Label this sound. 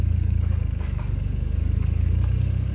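van engine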